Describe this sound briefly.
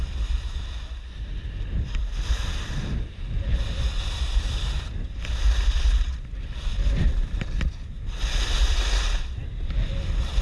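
Wind buffeting an action camera's microphone during a downhill ski run.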